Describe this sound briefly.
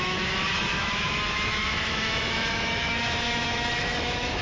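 IAME KA100 100cc two-stroke kart engine running at racing speed: its pitch climbs along the straights and drops off into the corners, several times over.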